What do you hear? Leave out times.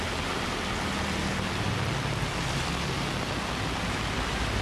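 Heavy rain falling steadily, with the low hum of vehicle engines beneath it.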